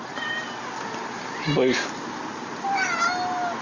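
Domestic cat giving one soft meow about three seconds in, its pitch dipping and then holding level; a person says a short word just before it.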